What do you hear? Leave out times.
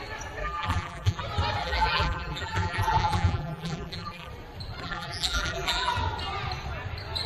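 A basketball being dribbled on a hardwood gym floor, with echoing voices of players, coaches and spectators.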